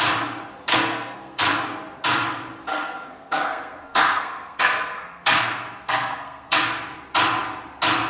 Sounds of unknown professions, coppersmith
Professions only existing in the backyards of Istanbuls smallest streets, we hear, the coppersmith, thinning the metal of a giant kettle.
22 October 2010, ~18:00